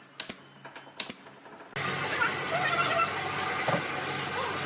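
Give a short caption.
Miter saw cutting through a small block of old reclaimed hardwood.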